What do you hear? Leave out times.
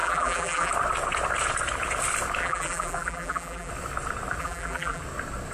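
Water poured onto hot rice in a saucepan.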